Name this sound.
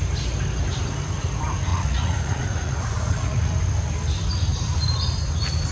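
bird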